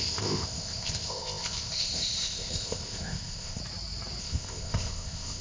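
Steady high-pitched drone of forest insects, with a few short falling calls from an animal or bird and a single sharp click about half a second in.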